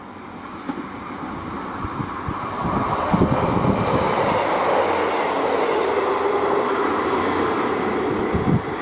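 Class 156 Super Sprinter diesel multiple unit approaching on the line, its underfloor Cummins diesel engines and wheels on the rails growing louder about two and a half seconds in and staying loud until a sudden drop near the end.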